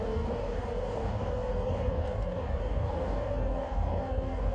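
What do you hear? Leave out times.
Mitsubishi Crystal Mover rubber-tyred automated people mover running through a tunnel, heard from inside the car.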